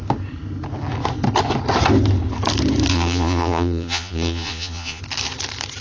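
Hands opening a trading-card box and crinkling the plastic-and-foil wrapper of the card pack inside: a run of small crackles and clicks over low handling noise, loudest about halfway through.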